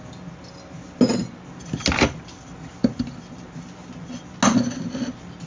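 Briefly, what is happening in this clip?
A small terracotta pot knocking and clinking against a countertop as a plant is worked out of it and the pot is set down: a few sharp knocks.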